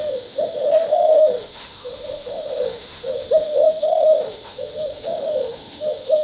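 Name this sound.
bird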